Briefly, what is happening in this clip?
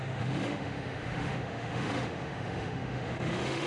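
A tracked tank's engine running as the tank drives along a road, with track clatter.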